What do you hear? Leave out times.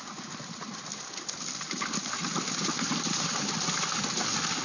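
Horse's hoofbeats at a canter on turf, growing louder as it comes closer.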